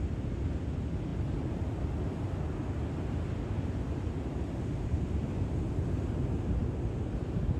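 Turbulent ocean surf: waves crashing in a continuous rumble, growing a little louder partway through.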